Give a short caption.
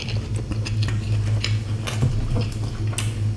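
Close-miked chewing and wet mouth clicks of a person eating egg omelette by hand, with a steady low hum underneath.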